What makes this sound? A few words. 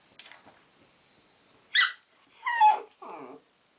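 dog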